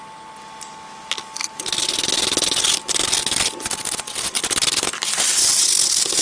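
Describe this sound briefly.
Cloth scrubbing and wiping old grease off the steel plate of a BSR UA15SS record changer, with the plate scraping and rattling against the bench.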